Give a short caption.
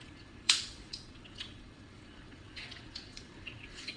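Eating sounds at the table: biting and chewing corn on the cob and boiled seafood.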